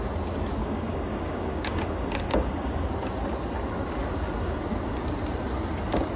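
Keihin-Tohoku line E233-series electric train running at speed, heard from inside the front cab: a steady low rumble of wheels on rail, with a few sharp clicks about one and a half to two and a half seconds in and another near the end.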